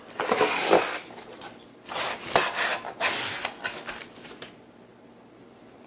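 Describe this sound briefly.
Cardboard box of an LED aquarium light being opened and unpacked: cardboard and packaging rubbing, sliding and rustling, with scattered knocks.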